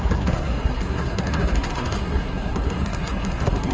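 Engine of a safari game-drive vehicle running at a steady low rumble, heard from inside the vehicle.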